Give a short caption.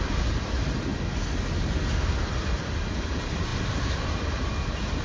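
Freight train of ethanol tank cars rolling past at speed: a loud, steady noise of steel wheels running on the rails.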